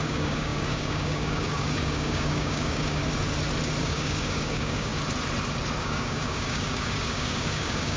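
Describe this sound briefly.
Wood chip blower vacuuming wood chips up its hose.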